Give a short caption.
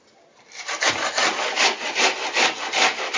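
Onion being grated on a stainless-steel box grater.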